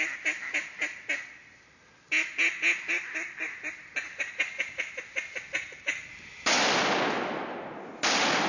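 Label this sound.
duck call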